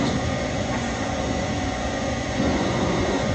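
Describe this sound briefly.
Shopmaster Mill Turn running as a CNC lathe.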